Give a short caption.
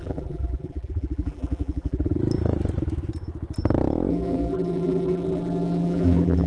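Honda Grom's 125 cc single-cylinder four-stroke engine revving up and down in short bursts at low speed.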